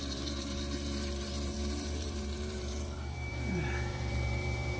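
A newly installed garbage disposal running steadily on its first test run, its motor giving an even hum, with tap water running into the sink drain.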